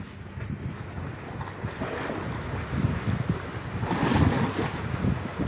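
Wind buffeting the microphone over small sea waves lapping and splashing against rocks. A louder wash of surf comes about four seconds in.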